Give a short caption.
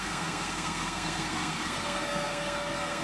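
Great Western prairie tank steam locomotive hissing steadily as steam escapes.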